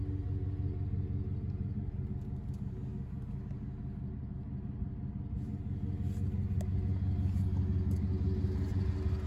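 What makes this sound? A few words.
pickup engine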